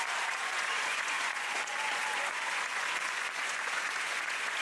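Audience clapping steadily in a large hall, applause for a finished dance performance.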